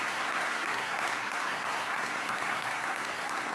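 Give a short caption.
An audience applauding steadily: a dense patter of many hands clapping at once.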